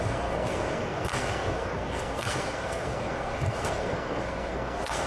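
Badminton rally: a shuttlecock struck back and forth with rackets, a handful of sharp cracks spaced about one to two and a half seconds apart, with one soft thud of a footfall between them.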